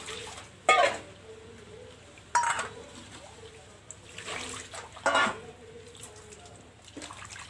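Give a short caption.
Steel plates and bowls being washed by hand: repeated sharp clinks and knocks of metal dishes against each other and the concrete floor, with water splashing and running.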